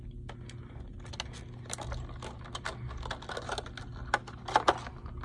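Packaging being handled as a rigged soft-plastic swimbait is worked out of it: quiet, irregular small clicks and crinkles, a few sharper ones near the end, over a faint steady hum.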